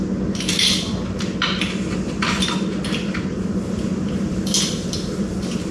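Spline roller pressing rubber spline and screen mesh into the groove of a screen-door frame: a series of short scratchy rasps, about six in all, over a steady low hum.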